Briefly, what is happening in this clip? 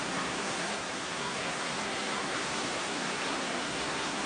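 A river in spate after heavy rain: swollen floodwater rushing through a stone bridge arch and pouring over a weir, a steady, even rush of water.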